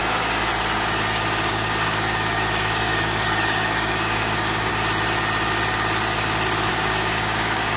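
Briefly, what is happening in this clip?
Kubota compact tractor's diesel engine running steadily while its backhoe digs, with small changes in its note now and then.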